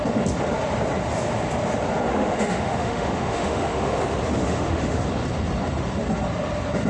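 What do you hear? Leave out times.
JR West 223 series electric train running steadily at speed, heard from inside the leading car: a continuous rumble of the wheels on the track with a steady whine over it.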